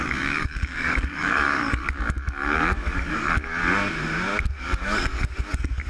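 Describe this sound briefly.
Motocross bike engine at race pace heard from a rider-mounted camera, revving up and dropping back again and again through gear changes and turns. Heavy wind rumble on the microphone and scattered sharp knocks run under it.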